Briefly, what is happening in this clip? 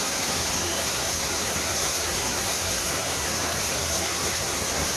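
Wide, low waterfall spilling over a rock ledge into a pool: a steady, unbroken rush of falling water.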